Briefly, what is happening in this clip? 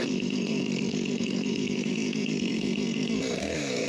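Gas chainsaw running and cutting a green-wood beam.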